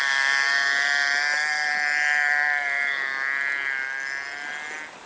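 Beluga whale vocalising: one long, buzzy call at a nearly steady pitch that lasts about five and a half seconds and stops shortly before the end.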